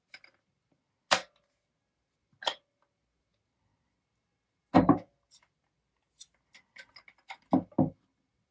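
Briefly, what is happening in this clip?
Handling noise from an electric coffee grinder being taken apart: scattered light clicks and scrapes of its housing parts.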